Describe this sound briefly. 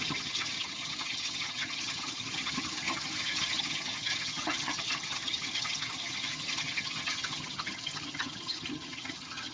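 Leafy greens being washed by hand in a steel bowl of water: sloshing and splashing, with many small drips and splashes.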